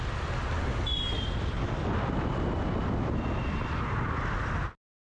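Road and traffic noise heard while riding in a car: a steady low rumble with a brief high tone about a second in. It cuts off abruptly about five seconds in.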